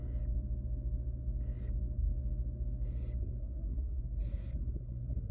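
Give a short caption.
Barn owl nestling giving its raspy, hissing begging call.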